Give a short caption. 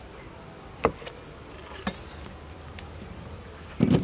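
Cleaver chopping meatballs in half on a thick wooden chopping board: single sharp knocks of the blade on the wood.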